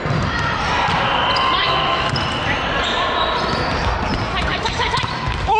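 Volleyballs being struck and bouncing on a gym floor in a large indoor hall, several separate thuds at irregular intervals over steady player chatter. A voice starts an exclamation, "Oh my", at the very end.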